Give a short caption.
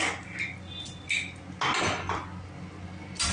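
Mustard seeds crackling and popping in hot oil in a non-stick kadhai at the tempering (tadka) stage, as irregular sharp pops.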